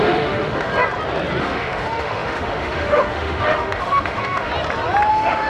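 Parade spectators chattering along the street, with a couple of short sharp sounds midway that fit dog barks. A steady held tone starts near the end.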